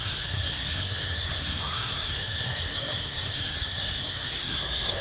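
Steady chorus of insects, a high even drone, with a couple of faint short chirps. Near the end comes a short, high-pitched squeal.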